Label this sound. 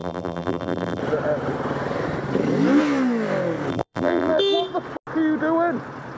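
motorcycle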